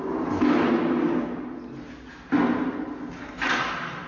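Steel parts of a two-post car lift being handled during assembly: two loud metallic bangs about two seconds apart, each ringing on and fading over a second or more, then a shorter, higher clank near the end.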